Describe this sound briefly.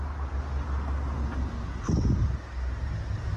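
Road traffic: a small van's engine and tyres passing on a narrow road, leaving a steady low rumble.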